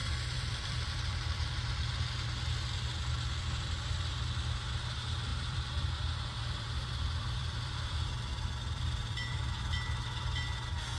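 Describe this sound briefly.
Sound system of an HO scale Rapido 44-ton switcher model playing a running diesel locomotive through the model's small speaker: a steady low engine rumble with hiss.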